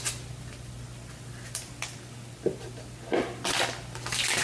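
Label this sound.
foil wrapper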